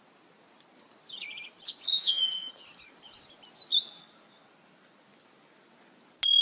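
Asian glossy starlings calling: a quick run of high, sharp chirps and whistled notes for about four seconds. Near the end a single bell-like ding rings out and fades over about a second.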